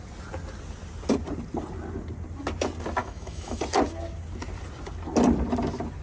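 A black metal letterbox being handled: several sharp clicks and knocks as its door is opened, an envelope is taken out from among the letters, and the door is shut again, with the loudest knock near the end. A steady low hum runs underneath.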